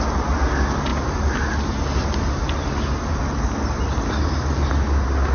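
Outdoor ambience on a wooded trail: a steady low rumble with a few faint, scattered ticks.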